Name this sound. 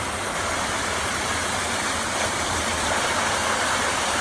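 gutter runoff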